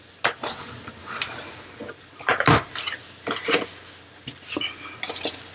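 Sheet of cardstock being creased by hand along a diagonal fold and opened out: soft rustles and scrapes of paper, with scattered light clicks and one sharp click about two and a half seconds in.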